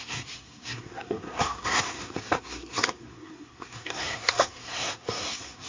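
Wool dauber rubbing dye into tooled leather: faint, uneven swishing strokes with a few light clicks.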